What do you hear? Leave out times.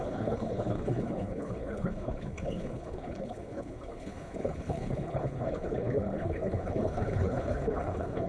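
Water gurgling and burbling steadily, swelling and easing in slow waves.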